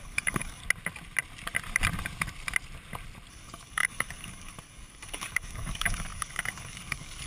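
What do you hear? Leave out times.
Mountain bike riding fast down a rough dirt trail: sharp, irregular clicks and knocks of the bike rattling over bumps, over a steady low rumble of tyres on the ground.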